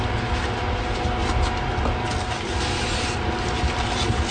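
Styrofoam packing blocks and plastic-bagged parts handled in a cardboard box: rustling and scraping, with a few sharp knocks, over a steady background hum.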